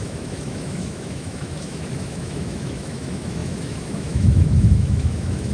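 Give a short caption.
Steady rain falling, with two low rumbles of thunder.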